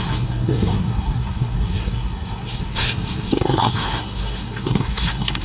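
Young raccoons calling in short bursts as they play: a call at the start, a louder and longer one about three and a half seconds in, and a brief one shortly after.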